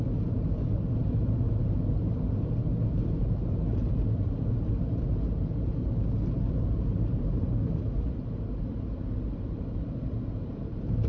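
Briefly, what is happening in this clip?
Steady low rumble of a car driving, heard from inside the cabin.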